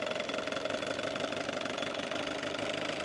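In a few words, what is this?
outboard motor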